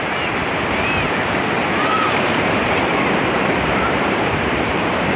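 Ocean surf washing up the beach, a steady rushing noise, with a few faint short high cries over it.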